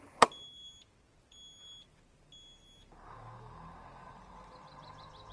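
Worx Landroid robotic lawn mower: a sharp click, then three short high beeps about a second apart as it takes the command to go back to its base. About three seconds in, its motors start with a steady whir as it drives off.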